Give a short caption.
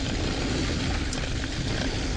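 Wind buffeting the camera's microphone on a fast mountain-bike descent, a loud steady rush, with the tyres rolling over loose, dusty dirt singletrack underneath.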